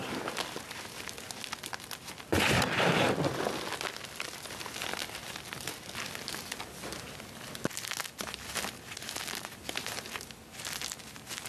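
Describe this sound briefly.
Crushed blocks of gym chalk squeezed and crumbled by hand in a heap of chalk powder: a dense, crackly crunching and crumbling.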